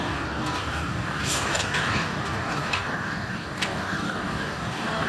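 Steady mechanical workshop rumble with a few sharp metallic clicks and clinks.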